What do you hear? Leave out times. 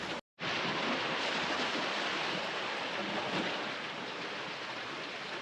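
Sea surf washing against jetty rocks, with wind buffeting the microphone: a loud, even rush of noise.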